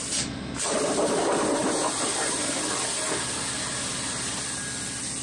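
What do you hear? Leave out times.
Plasma torch on a Langmuir Crossfire CNC table cutting 18-gauge sheet metal.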